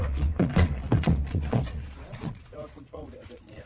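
A horse's hooves knocking as it is brought off a horse trailer: a run of loud, sharp strikes in the first two seconds, fading after.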